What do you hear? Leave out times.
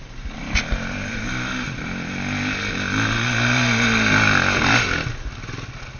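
Dirt bike engine revving under load on a steep, loose dirt climb.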